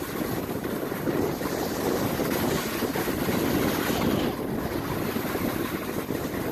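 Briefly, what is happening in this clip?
Wind buffeting the microphone of a camera carried by a skier moving downhill, mixed with the hiss of skis sliding over packed snow, rising and falling with speed.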